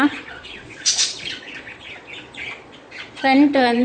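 A bird squawking: one short call just as it begins and two quick calls near the end. In between, soft rustling of cloth being smoothed and handled on a table.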